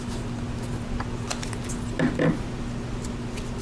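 Soft clicks and taps of hands working Play-Doh into a silicone cupcake wrapper, over a steady low hum. A little past halfway comes a brief, louder pitched sound in two parts.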